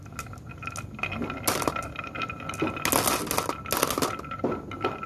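Glass marbles rolling down a wavy-grooved wooden marble run and clattering in quick clusters of clicks as they drop among other marbles in a plastic cup.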